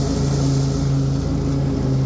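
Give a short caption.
Exmark Quest zero-turn mower's Briggs & Stratton Extended Life Series engine running steadily at mowing speed, with the 48-inch fabricated deck's blades engaged while it cuts grass.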